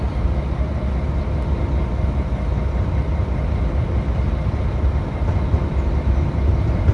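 Newag Impuls EN63A electric multiple unit coupled with an ED78, approaching from a distance: a low, steady rumble.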